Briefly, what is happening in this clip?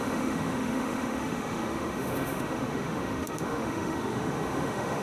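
EP2K DC electric locomotive and its passenger coaches approaching on the rails.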